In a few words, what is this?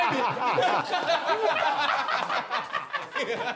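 laughter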